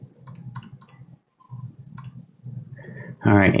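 A quick run of sharp, light clicks at the trading computer, then one more click a little after two seconds in: the order entry that puts on a short position in the stock.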